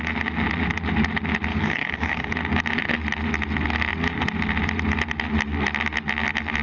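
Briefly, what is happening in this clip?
F450 quadcopter's motors and propellers buzzing steadily in flight, the pitch wavering up and down as the throttle changes.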